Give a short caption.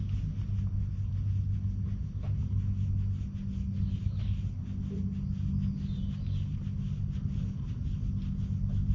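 A cat purring, a steady low rumble, while its chin and cheek are scratched, with a soft rapid rustle of fingers in its fur.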